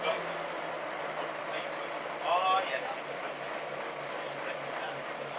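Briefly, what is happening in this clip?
Bus interior: the diesel engine's note falls as the bus slows.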